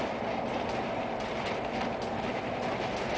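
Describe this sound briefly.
Steady engine and road noise heard aboard a moving vehicle driving on city roads, with scattered small knocks and rattles.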